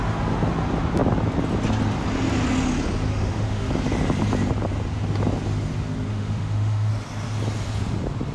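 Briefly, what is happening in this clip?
Road traffic: cars driving past along the street.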